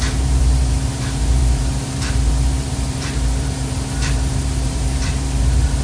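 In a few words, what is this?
hum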